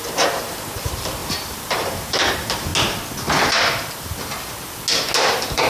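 Locking welding clamps being set and snapped shut on the sheet-metal edges of a door patch panel: a string of short metallic clicks, scrapes and clanks, about eight in all, the loudest about five seconds in.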